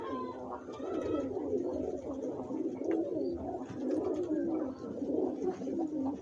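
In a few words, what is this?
pigeon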